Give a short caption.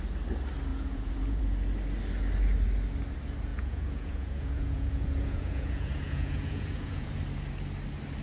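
City street traffic: motor vehicle engines running with a steady low rumble and a droning hum that fades in and out.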